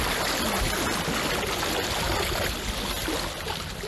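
Seawater washing and lapping at the shore, a steady rushing with a louder surge a little past two seconds in.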